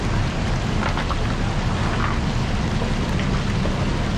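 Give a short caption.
A 10-foot cast net thrown from a boat, over a steady low rumble.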